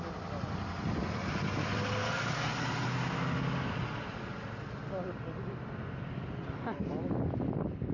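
A pickup truck driving past close by: its engine and tyre noise swells to a peak about three seconds in, then fades away. Voices talk briefly near the end.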